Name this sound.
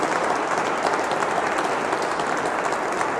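applause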